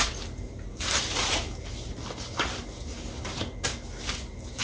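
Plastic packaging being handled and crinkled, a string of short rustles and crackles, over a low wind rumble on the microphone.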